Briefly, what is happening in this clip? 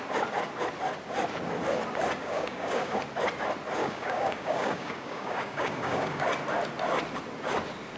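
Paintbrush bristles rubbing across a stretched canvas in quick, short back-and-forth blending strokes.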